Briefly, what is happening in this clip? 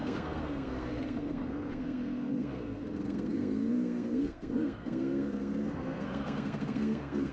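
Yamaha YZ250X two-stroke dirt-bike engine under hard riding.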